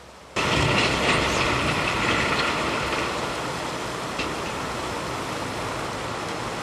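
A dump truck tipping a load of rock and boulders out of its raised bed, the rock tumbling and rattling onto a pile, over the truck's engine running. It starts suddenly about half a second in and eases slowly.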